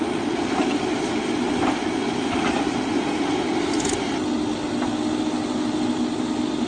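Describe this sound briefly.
Diesel engine of a Mahindra EarthMaster backhoe loader running steadily as it works its digging arm.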